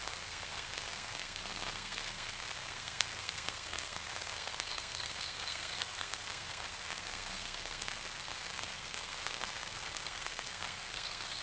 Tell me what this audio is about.
Soundscapes > Nature
24h ambiance pt-08 - 2025 04 16 12h00 - 15H00 Gergueil Greenhouse
Subject : One part out of ten of a 24h MS recording of Gergueil country side. Recorded inside a Greenhouse. Date YMD : Project starting at 20h20 on the 2025 04 15, finishing at 20h37 on the 2025 04 16. Location : Gergueil 21410, Côte-d'Or, Bourgogne-Franche-Comté. Hardware : Zoom H2n MS, Smallrig Magic-arm. At about 1m60 high. Weather : Rainy, mostly all night and day long. Processing : Trimmed added 5.1db in audacity, decoded MS by duplicating side channel and inverting the phase on right side. (No volume adjustment other than the global 5.1db).
2025, 21410, April, Bourgogne-Franche-Comte, Cote-dor, country-side, early-afternoon, field-recording, France, Gergueil, green-house, H2N, mid-day, Mid-side, MS, plastic, rain, raining, rain-shower, Rural, shower, spring, weather, windless, Zoom-H2N